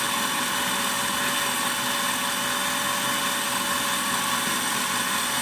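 Electric food processor running steadily at full speed, a loud motor whine with several constant tones, blending a thick chickpea hummus mixture.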